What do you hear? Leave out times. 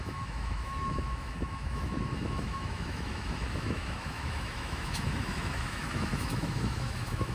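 Diesel engine of a Sanitation Department wheel loader running close by, a steady low drone.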